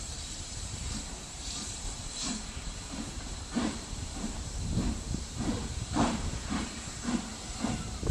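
Steam train running past with its coaches, heard as a steam hiss with a regular beat about twice a second that grows louder from about three and a half seconds in.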